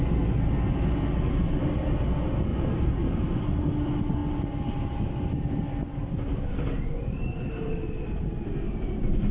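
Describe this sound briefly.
City bus heard from inside the passenger cabin while driving: a steady engine and road rumble, with the pitch gliding up and down as the bus speeds up and slows.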